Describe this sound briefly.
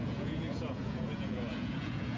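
Steady low rumble of aircraft engines running on an airport apron, with people talking over it.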